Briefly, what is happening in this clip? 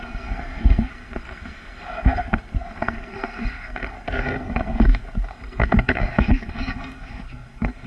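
Wind buffeting an action camera's microphone in flight under a paraglider, a steady low rumble broken by frequent irregular thumps and knocks from the camera being handled against the harness and clothing.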